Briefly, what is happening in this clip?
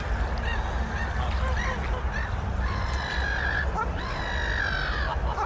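Waterfowl calling again and again, with many short sharp ticks and a steady low rumble underneath.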